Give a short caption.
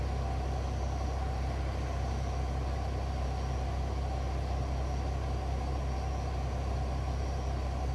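Diesel railcar's engine idling steadily at the platform.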